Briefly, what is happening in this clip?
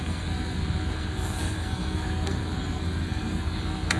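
Steady low hum and hiss of background noise, with a few faint clicks from the e-bike's shifter and cables being handled.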